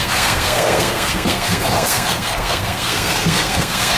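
A whiteboard being written on with a dry-erase marker and wiped with an eraser: a faint run of short rubbing strokes.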